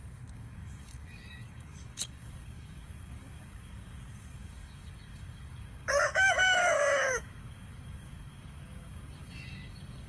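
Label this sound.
rooster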